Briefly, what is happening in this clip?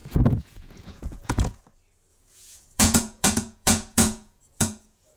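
Drumsticks drumming on a toilet.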